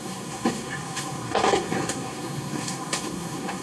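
Low room noise with a few scattered light clicks and knocks, and one brief louder clatter about one and a half seconds in.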